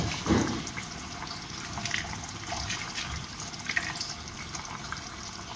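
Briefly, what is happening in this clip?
Thick crab curry simmering in an open pan, bubbling and popping faintly.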